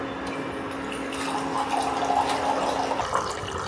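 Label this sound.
water dispenser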